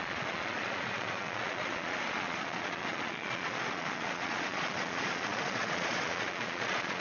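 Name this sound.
stream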